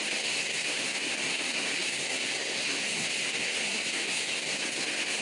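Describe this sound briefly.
Steady, even hiss of outdoor background noise, with no distinct sounds standing out.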